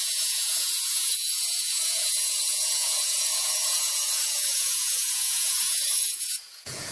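Handheld wet-cutting circular saw with a diamond blade cutting through a granite slab: a steady, high-pitched grinding hiss that dips briefly just after the start and stops about six and a half seconds in, giving way to quieter background sounds.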